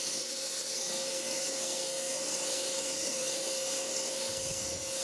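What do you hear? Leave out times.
Pressure washer with an Ultimate Washer sandblasting attachment wet-blasting rusted cast iron: a steady hiss of the water-and-sand jet striking the metal.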